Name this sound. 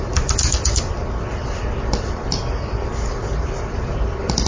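keyboard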